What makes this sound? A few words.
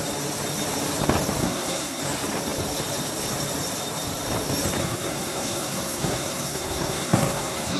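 jet engine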